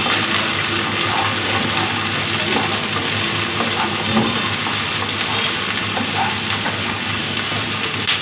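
Freshly added chopped onions and garlic sizzling steadily in hot oil in a nonstick pan while being stirred with a spatula, with small scraping ticks. One sharp knock comes near the end.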